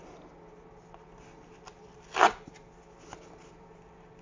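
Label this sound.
knife on cardboard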